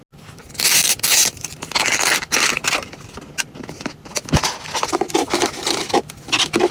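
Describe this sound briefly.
Plastic shrink-wrap being torn and peeled off a toy capsule ball.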